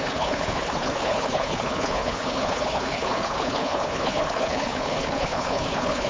studenice, slovenia - at the concreet barrier, water through long haired moss